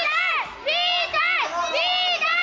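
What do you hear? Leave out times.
Spectators shouting encouragement in high-pitched voices: several overlapping calls, each rising and falling, repeated again and again, with no break.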